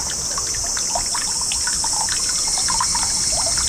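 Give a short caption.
Steady chorus of insects shrilling, its pitch and level shifting abruptly several times.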